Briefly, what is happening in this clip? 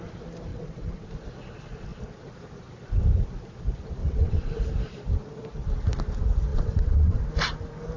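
Wind rumbling on the microphone in gusts.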